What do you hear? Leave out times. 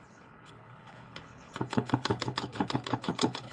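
Kitchen knife slicing okra into rounds on a wooden chopping board.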